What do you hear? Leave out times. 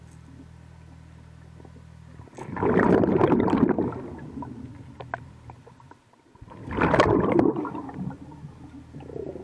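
Diver breathing underwater through a hookah-fed regulator.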